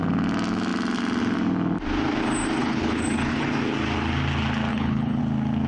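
Lifted truck's engine and loud exhaust running with a steady drone. The sound changes abruptly about one and a half seconds in to another steady engine drone.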